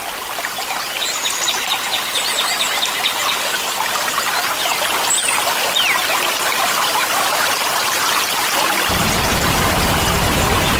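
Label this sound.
river ambience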